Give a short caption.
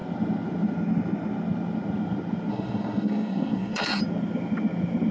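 Steady low hum with scattered short, sharp clicks and taps as a laptop motherboard, a card and hand tools (pliers, soldering iron) are handled on a workbench.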